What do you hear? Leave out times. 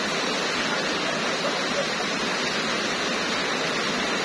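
Heavy rain pouring steadily onto a wet road, a dense, even hiss with no let-up.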